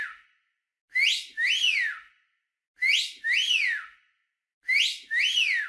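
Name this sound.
whistling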